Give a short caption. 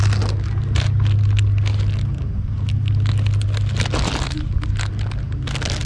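Plastic packaging wrap crinkling in irregular rustles as a wrapped coupon organizer is handled, over a steady low hum.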